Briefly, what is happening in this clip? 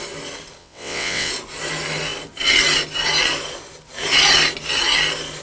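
Double-gun barrel being run up and down and turned on the rod of a barrel wall-thickness gauge, searching for its thinnest point.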